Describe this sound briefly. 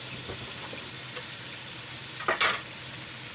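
Pork frying in a wok in a vinegar and soy sauce mixture, a steady sizzle.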